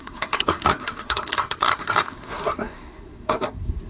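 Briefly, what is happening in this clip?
Kitchen knife chopping garlic on a wooden cutting board: quick runs of sharp taps of the blade on the board.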